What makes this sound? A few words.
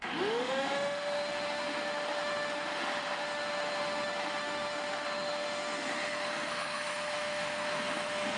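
vacuum cleaner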